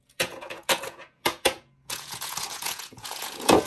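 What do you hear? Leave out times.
Bowls and objects knocked and shuffled on a tabletop, made on purpose to mislead listeners whose eyes are closed. There are a few sharp knocks.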